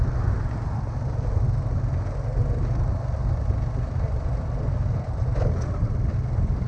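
Steady low rumble of wind and road noise on the microphone of a moving vehicle, with a brief faint sharper sound about two-thirds of the way through.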